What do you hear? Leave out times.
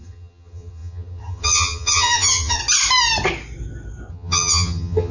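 Rubber squeeze toys squeaking.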